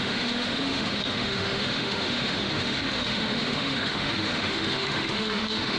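Chicken and potato curry bubbling and sizzling steadily in the pan as its gravy is cooked down, with scattered small pops.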